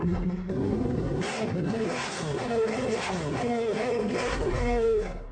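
Jet ski engine revving hard, its pitch rising and falling over and over, then dropping away near the end.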